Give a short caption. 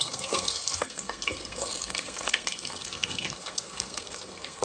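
Food sizzling in hot oil in a pan. It starts suddenly, as if the food has just gone in, crackles densely, and slowly dies down.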